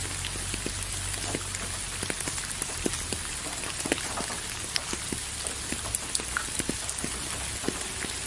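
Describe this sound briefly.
Steady rain falling, with many individual drops ticking close by over an even hiss.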